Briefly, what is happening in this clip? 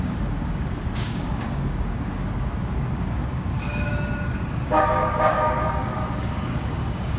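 Electric streetcars and city traffic giving a steady low rumble as a tram passes close.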